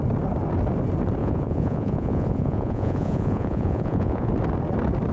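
Steady, loud wind buffeting on the microphone while riding a motorcycle at speed, with the motorcycle's running lost in the rush.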